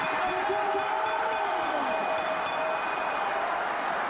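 A sustained horn-like tone, several pitches held together for about three seconds, over steady background noise.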